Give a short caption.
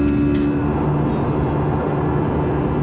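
Jet engine of an Airbus A320 heard from inside the cabin during the climb: a steady drone carrying several fixed tones.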